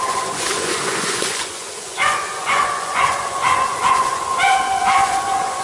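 Finnish spitz barking in quick repeated barks, about two a second, with a brief lull about one and a half seconds in: the steady bay of a tree-barking bird dog marking forest game.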